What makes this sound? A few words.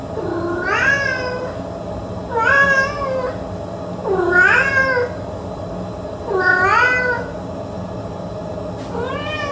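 cat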